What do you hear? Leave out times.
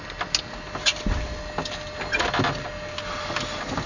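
Clicks and knocks of switches and handling in a light single-engine plane's cockpit just after engine shutdown and switching off of the electrics, over a faint steady tone.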